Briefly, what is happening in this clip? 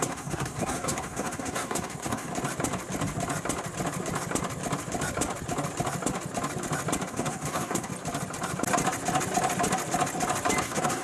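Vintage stationary engines running steadily, with a rapid, even mechanical chatter of strokes.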